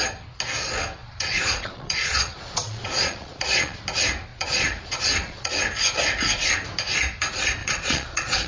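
Flat file drawn across the steel bit of a Collens double-bit axe in repeated light strokes, sharpening the edge.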